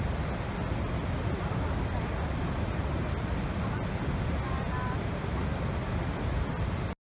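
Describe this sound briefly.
Steady, deep rush of a large waterfall, Niagara's Horseshoe Falls, heard from the brink: heavy falling water, even throughout.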